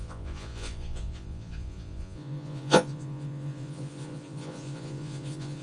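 Aluminium foil crinkling and rustling as a steam iron is pressed and slid over a foil-wrapped sandwich on a wooden board, with scattered small clicks and one sharp knock about two and a half seconds in. A low steady hum runs underneath.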